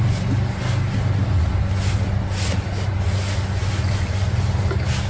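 A steady low hum runs throughout, from a motor or engine, with a few small clicks. Water is poured in a thin stream from a thermos flask into a small plastic feeding bottle, fainter than the hum.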